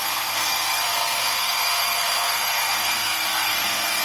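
Bosch EasyPump cordless electric inflator running steadily and loud, pumping air into a tubeless road tyre to seat its bead.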